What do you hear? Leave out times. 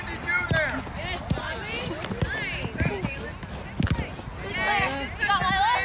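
Soccer ball being kicked on artificial turf: several sharp thuds.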